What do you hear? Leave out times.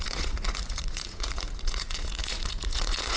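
Clear plastic packaging bag crinkling and crackling as fingers pick at it and pull it open, a run of many small crackles.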